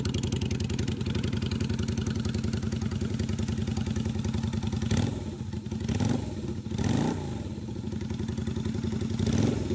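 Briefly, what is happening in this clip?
Yamaha Virago XV250's V-twin running through a new aftermarket exhaust with slash-cut pipes.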